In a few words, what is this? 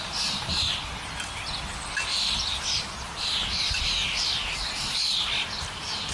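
birds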